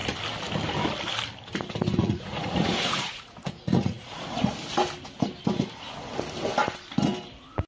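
A long-handled squeegee pushed in repeated strokes across a soaked pile carpet, swishing and splashing the wash water off it, with short knocks as the blade is set down and dragged.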